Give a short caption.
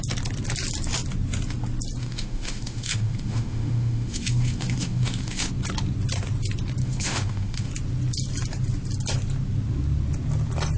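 Close-up handling of small parts from a disassembled iPod Mini: fingers picking at tape, rubber pieces and components, giving irregular sharp clicks and short rustles.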